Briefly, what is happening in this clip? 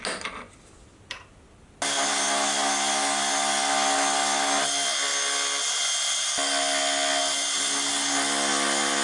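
Light taps and clicks as the part and aluminium angle block are seated in the mill vise.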